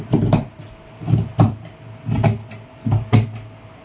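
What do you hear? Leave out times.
Large tailor's shears cutting through folded cloth on a table.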